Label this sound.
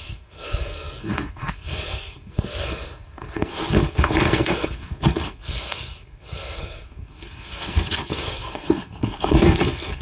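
paper bag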